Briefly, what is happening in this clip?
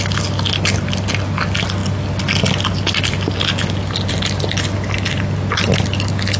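A French bulldog chewing a dog dental chew, with irregular crunches and wet clicks of its jaws and teeth all through.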